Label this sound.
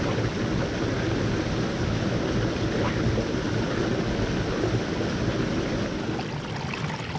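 river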